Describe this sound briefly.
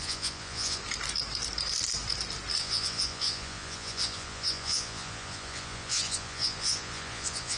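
Poker chips clicking faintly and irregularly as they are handled at the table, over a low steady room hum.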